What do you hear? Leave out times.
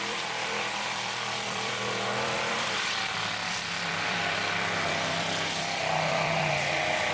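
Lifted mud-bogging truck engine revving hard, its pitch climbing and falling.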